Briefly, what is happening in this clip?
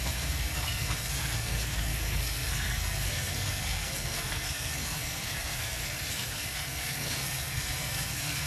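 Water running steadily from a tap into a tiled sink, splashing over cassava roots as hands rub and rinse them.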